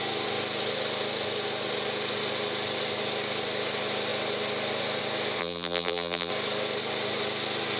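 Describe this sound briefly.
A small motor running steadily at constant speed: an even hum made of several held tones, with no change in pitch or loudness.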